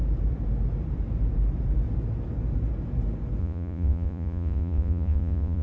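Steady low rumble of a vehicle driving on a sealed road, heard from inside the cab: engine and tyre noise.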